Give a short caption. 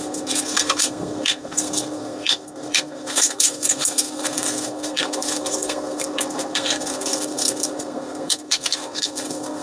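Steel frame tubes and small cut metal parts of a minibike frame kit clinking and tapping as they are set down one by one on fiberboard, with sharp clicks scattered throughout over a steady low hum.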